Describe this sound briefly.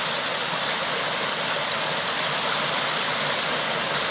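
Mountain stream running: a steady, even rush of water.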